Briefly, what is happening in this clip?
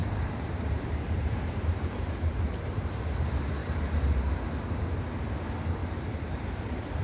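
Steady outdoor city ambience: a low, fluctuating rumble of distant traffic mixed with wind buffeting the microphone.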